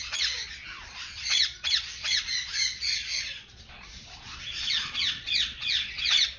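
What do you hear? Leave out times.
Many caged parrots squawking and screeching at once in a near-continuous, high-pitched chorus.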